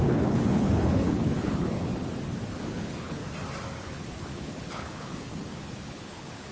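Heavy rain hissing steadily, with a peal of thunder that breaks in suddenly just after the start and rumbles away over the next few seconds.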